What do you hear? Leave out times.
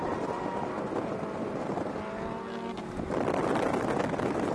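Inside the cabin of a turbocharged drift car, the engine is held high in the revs while the tyres squeal and scrub through a run of slides.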